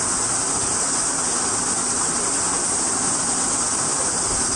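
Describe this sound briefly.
Steady, high-pitched buzzing chorus of insects over an even lower background hiss.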